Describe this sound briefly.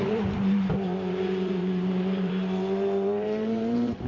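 Sports-prototype race car engine at hard throttle.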